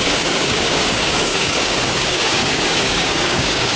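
Heavy rain and wind beating on a vehicle inside a tornado-producing supercell, a loud steady hiss with low gusty rumbling underneath.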